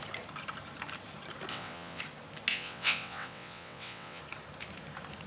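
Plastic toy packaging being handled and worked open, with scattered clicks and crackles and a few sharper snaps between about one and a half and three seconds in.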